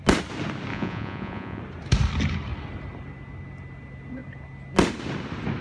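Aerial fireworks going off: three sharp bangs about two to three seconds apart, each followed by a rolling echo that dies away.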